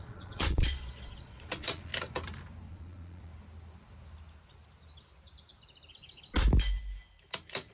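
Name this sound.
rifle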